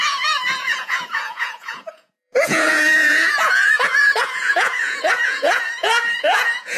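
Loud, high-pitched laughter breaking out after a roast joke. It cuts out for a moment about two seconds in, then goes on in a run of short, rising bursts, about three a second.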